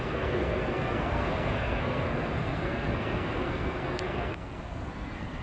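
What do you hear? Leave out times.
Airbus A380's four jet engines running, a loud steady rush with droning tones.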